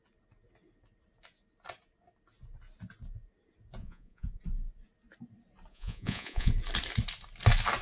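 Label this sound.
card pack wrapper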